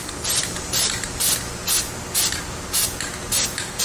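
Aerosol can of dye-penetrant developer sprayed in short hissing puffs, about two a second. This lays a light dusting coat, not a wet one, onto a cylinder head for crack inspection.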